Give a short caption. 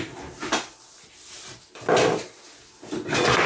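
Irregular knocks, scrapes and rubs of items being moved and wiped on a kitchen worktop around a kettle and sink, with short pauses between them.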